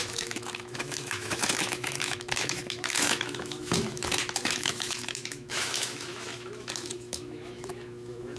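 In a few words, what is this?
foil wrapper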